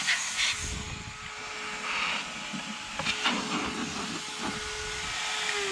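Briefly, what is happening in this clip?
Canister vacuum cleaner run in blow mode.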